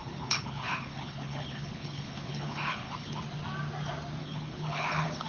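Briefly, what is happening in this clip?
A knife blade tapping a chicken eggshell to crack a hole in its top.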